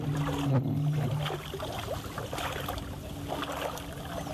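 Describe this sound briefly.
Bare feet wading through a shallow, muddy ditch, the water sloshing and splashing with each step.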